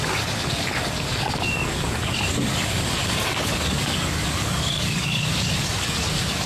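Outdoor rural ambience: a steady high hiss with short, scattered bird chirps, and a few soft footstep knocks in the first seconds.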